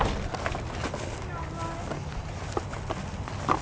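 Low-level outdoor sound: a few light scuffs and rustles as a small dog moves about in dry grass and leaves, with faint voices in the background.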